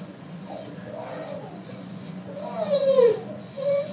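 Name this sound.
dog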